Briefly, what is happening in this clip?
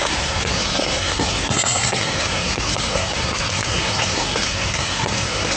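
Steady rain falling on leaves and wet ground, a constant hiss with many sharp individual drop hits standing out above it.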